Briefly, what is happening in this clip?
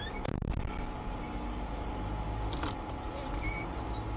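Off-road vehicle's engine idling steadily, heard from inside the cabin, with a few sharp knocks.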